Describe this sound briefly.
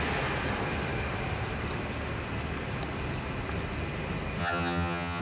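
Steady low rumble of a large indoor arena's background noise.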